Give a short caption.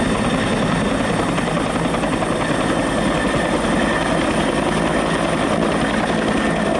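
Red two-bladed Bell Huey-type helicopter flying low overhead: steady rotor beat with a high turbine whine that runs throughout.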